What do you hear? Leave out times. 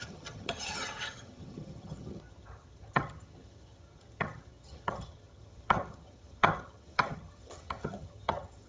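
Kitchen knife slicing boiled eggs on a wooden cutting board: a steady series of short knocks as the blade meets the board, with a few longer scraping sounds in between.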